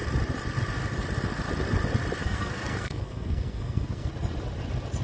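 A vehicle on the move: engine and road noise as a steady rumble, with a higher hum in the noise that drops away about two and a half seconds in.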